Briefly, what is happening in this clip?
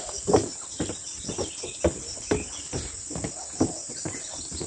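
Steady high-pitched insect chorus, crickets or cicadas.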